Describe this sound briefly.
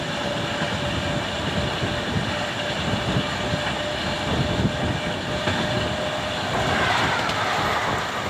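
Running noise of a moving passenger train's wheels on the rails, heard at the side of the coach, with a thin steady whine that slowly rises in pitch.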